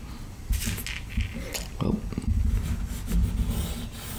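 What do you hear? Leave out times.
Pencil scratching along a clear plastic ruler on paper in a few short strokes, with scattered light clicks and taps as the ruler is shifted and set down.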